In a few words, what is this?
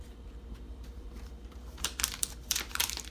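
pack wrapper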